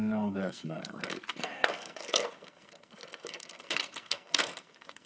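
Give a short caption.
Irregular plastic clicks and knocks as the parts and joints of a large Masterpiece Ultimate Bumblebee Transformers figure are handled and moved during transformation.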